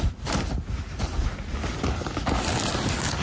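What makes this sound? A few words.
plastic bag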